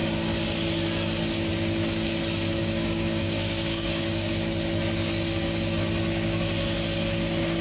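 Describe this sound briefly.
Sheep-shearing machinery running steadily: an even mechanical hum of several steady tones under a constant hiss.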